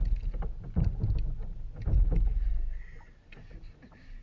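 Low bumps and knocks on the hull of a small plastic boat as a person standing in it shifts about, with louder thuds about one second and two seconds in, fading out after about three seconds.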